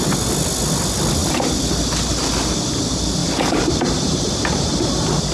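Soft clicks and knocks of a pop-up toaster being loaded and its lever pressed down, the loudest cluster about three and a half seconds in, over a steady faint high hiss.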